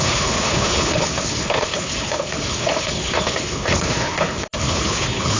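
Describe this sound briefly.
Chopped onion, tomato and capsicum frying in butter in a large metal pan over a gas burner, with a steady sizzle.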